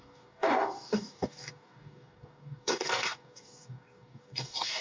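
Short rustles and knocks of a cardboard package and the books inside it being handled, the loudest about a second in, over a faint steady hum.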